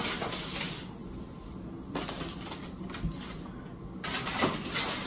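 Foil-covered baking pans being slid into an oven: three scraping, rustling slides of about a second each, with a dull knock in the middle.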